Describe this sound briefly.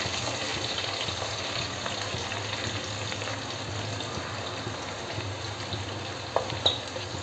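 Sliced onions sizzling as they fry in hot sunflower oil in a wide metal pan.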